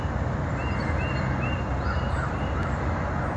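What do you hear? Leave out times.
Birds chirping over a steady background hiss.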